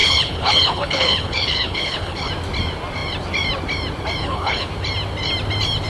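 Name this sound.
bird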